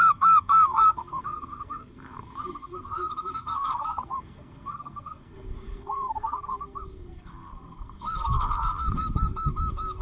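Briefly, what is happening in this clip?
Zebra dove (perkutut) singing in phrases of rapid staccato coos, each phrase a quick run of pulsed notes. Three phrases are loud.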